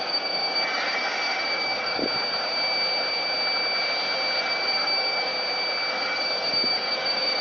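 Battery-powered bubble machine's blower fan running with a steady high-pitched whine over a steady rushing hiss. A single soft knock comes a little under two and a half seconds in.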